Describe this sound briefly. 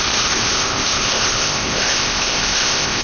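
MIG welding arc sizzling steadily as a seam is run along steel sheet.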